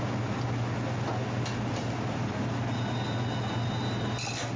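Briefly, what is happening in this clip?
Steady, loud hum of restaurant kitchen machinery, with a few sharp knocks and clatters from plastic dough trays and lids being handled.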